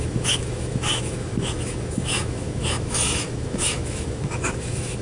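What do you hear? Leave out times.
Felt-tip marker scratching back and forth on paper as an area is coloured in.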